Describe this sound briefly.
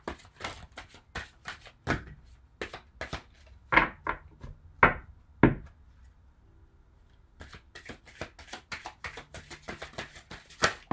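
A deck of tarot cards being shuffled by hand, in three long runs of rapid papery flicks with several single sharp card snaps between them.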